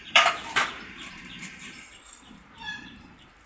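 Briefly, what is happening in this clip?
Dry, crisp snack toppings crackling and crunching as they are crumbled by hand over a steel plate: a run of small crackles.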